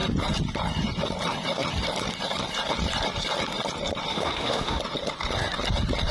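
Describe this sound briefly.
Wooden pestle grinding a wet almond, melon-seed and fennel paste in a clay mortar bowl, with rapid, uneven knocks and scrapes of wood on clay and dull thumps.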